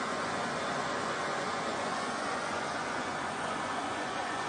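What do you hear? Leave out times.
Hand-held gas torch flame hissing steadily while heating a .50 caliber tracer element held in pliers to make it ignite. The hiss starts and stops abruptly.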